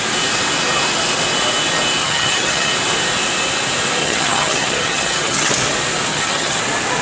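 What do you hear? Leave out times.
Steady rushing hum of a double-decker passenger train standing at an underground platform, with a thin high whine over it and people's voices murmuring in the hall.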